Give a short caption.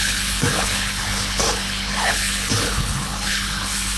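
Marinated chicken pieces sizzling in hot oil in a nonstick wok, stirred with a spatula that scrapes and taps against the pan now and then.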